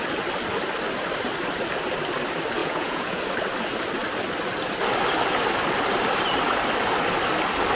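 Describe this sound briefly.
Shallow forest stream running over rocks, a steady rush of water.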